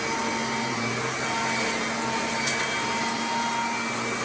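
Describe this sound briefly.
Sanitaire commercial upright vacuum running steadily as it is pushed over carpet, a continuous motor hum and airflow rush.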